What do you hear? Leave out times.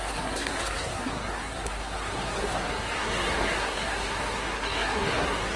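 Ocean surf washing onto a sandy beach.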